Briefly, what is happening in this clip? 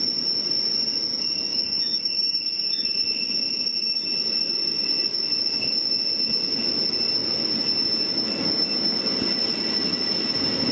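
Container wagons of a long intermodal freight train rolling past on the rails, with a steady rumble of wheels and high-pitched wheel squeal.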